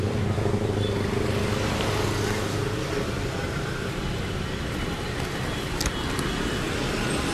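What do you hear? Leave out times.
Busy street traffic: motor scooters and cars running close by.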